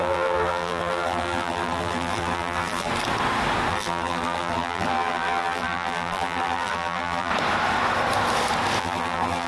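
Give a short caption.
Foam and plastic packaging being handled and pulled around a battery pack, with scattered crackles and clicks, over a steady mechanical hum.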